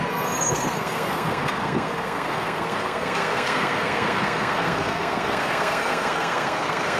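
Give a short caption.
City transit bus pulling away and driving off, its engine running over steady street traffic noise.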